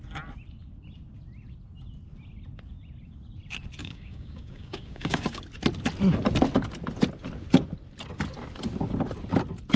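Rapid, irregular knocks and thumps on the plastic deck of a sit-on-top fishing kayak, starting about halfway in, over a steady low rumble.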